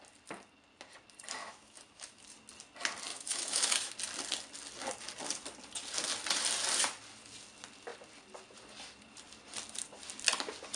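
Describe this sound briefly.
Black plastic wrap being torn and peeled off a cardboard box by hand: dense, irregular crinkling and crackling, louder in stretches.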